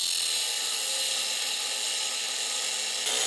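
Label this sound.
angle grinder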